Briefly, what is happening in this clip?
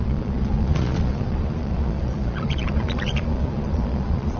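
A bulbul calling in four short bursts of rapid chattering notes, over a steady high whine and a low background rumble.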